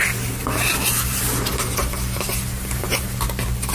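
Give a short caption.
Steel screwdriver tip wedged into the seam of a laser-cut plywood disc, prying at it with irregular small clicks, taps and scrapes of metal on wood.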